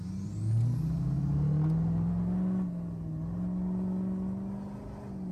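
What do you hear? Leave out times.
Turbocharged diesel pickup engine accelerating, heard from inside the cab.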